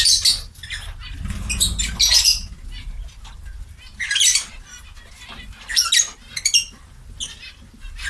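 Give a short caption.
Quail feeding on leafy greens and grain.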